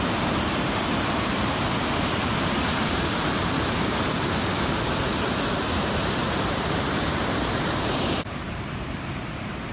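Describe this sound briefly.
A cascading mountain waterfall rushing.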